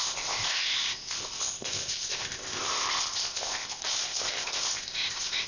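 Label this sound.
plastic sheet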